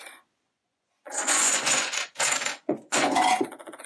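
Pieces of a home-built chain-reaction contraption clattering and rattling as they fall: after about a second of quiet, four clattering bursts over the next two and a half seconds, one with a thin metallic ring.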